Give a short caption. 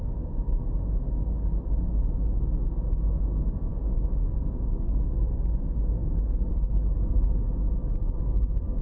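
Steady engine and tyre rumble of a car driving at road speed, heard from inside the cabin.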